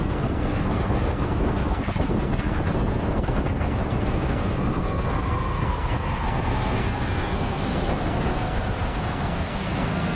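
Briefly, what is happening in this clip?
Outboard motor driving a small fishing boat along, with wind buffeting the microphone.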